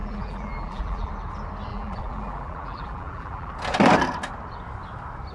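A single sharp knock about four seconds in, with a fainter click about half a second later, over a low steady hum.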